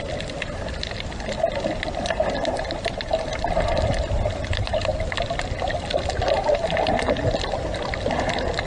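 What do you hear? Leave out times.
Underwater water noise on a snorkeler's camera: water sloshing and gurgling, with many scattered sharp clicks throughout.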